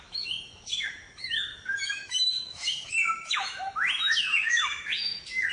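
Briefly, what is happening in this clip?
A samyong songbird singing: a fast, varied run of short chirps and falling whistles, in phrases broken by brief pauses.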